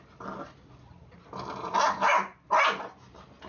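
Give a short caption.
Bulldogs barking at play.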